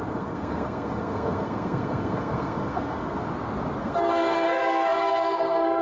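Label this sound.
train horn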